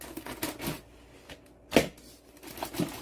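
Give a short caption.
Close-up eating of crispy fried pork (guobaorou): bursts of crunching and chewing with scattered small clicks.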